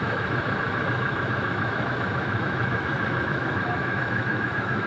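Toyota Hilux pickup's engine idling steadily with the hood open, running on fresh oil after an oil change.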